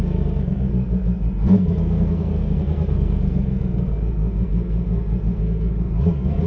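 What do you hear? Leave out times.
Kawasaki ZX-10R inline-four motorcycle engine in a formula race car, idling steadily while it warms up from cold. A few short sharp clicks or clunks stand out over the idle.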